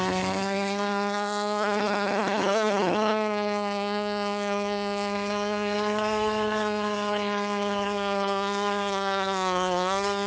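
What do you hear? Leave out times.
Brushless motors and propellers of a DJI F330 quadcopter whining in flight, heard on the aircraft's own camera.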